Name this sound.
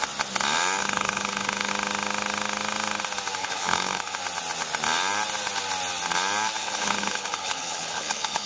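dirt bike engine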